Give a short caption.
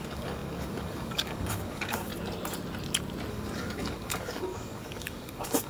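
Eating at a table: chewing, and chopsticks and spoons clicking and scraping against plates of stir-fried beef rice noodles, with a few sharper clinks. A steady low hum runs underneath.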